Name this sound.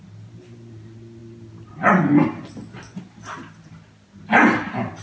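dog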